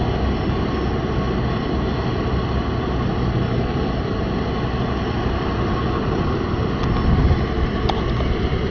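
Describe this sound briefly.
Heavy construction machinery diesel engines running steadily.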